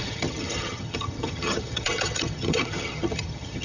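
Small metal clicks and taps as the retaining pin is worked into the latch of a snowmobile's aluminium clutch cover, with a cluster of sharper clicks about two seconds in.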